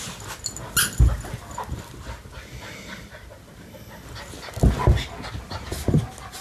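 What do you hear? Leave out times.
Two dogs play-wrestling: panting and scuffling.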